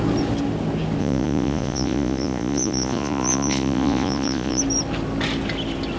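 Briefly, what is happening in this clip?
Common kingfisher calling.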